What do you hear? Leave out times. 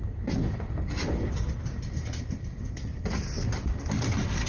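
Pug puppies scrabbling and shuffling about in a plastic kiddie pool lined with towels: irregular scratching and clicking of small claws on the plastic, with cloth rustling and the odd soft bump.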